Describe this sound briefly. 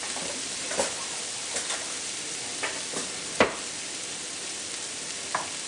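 Onions and chopped tomatoes sizzling steadily in a frying pan while a wooden spatula stirs and knocks against the pan.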